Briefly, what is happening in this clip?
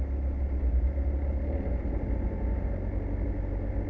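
Car driving slowly, its engine humming over a steady low road and body rumble.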